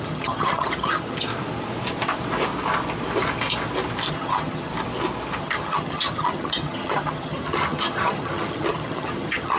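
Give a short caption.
Close-up mouth sounds of a person eating kimchi and rice by hand: a steady stream of irregular wet chewing clicks and lip smacks.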